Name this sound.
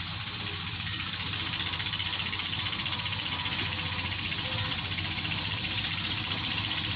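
harvester engine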